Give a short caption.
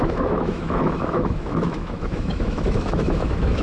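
Nukeproof Mega enduro mountain bike descending a rough dirt trail: tyre roar and the clatter of the bike over the ground, with wind buffeting the microphone.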